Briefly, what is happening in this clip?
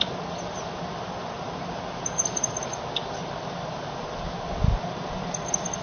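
Tree pipit singing.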